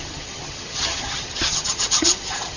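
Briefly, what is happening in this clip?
Stiff paintbrush with little paint on it being pushed and dabbed over a miniature wooden plank floor.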